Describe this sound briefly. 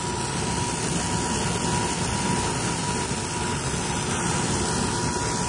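Corn puff snack extruder running: a steady mechanical hum and hiss of its motors and extruding screw.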